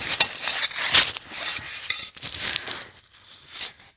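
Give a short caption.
Packed snow scraping and crunching in irregular bursts, as from digging.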